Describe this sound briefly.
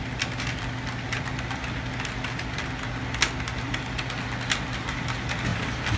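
HO scale model train running around the layout track: a faint steady electric hum with a light rolling rattle and scattered clicks of the wheels over the track joints.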